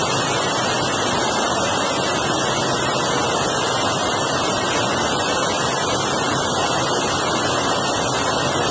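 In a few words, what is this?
rushing noise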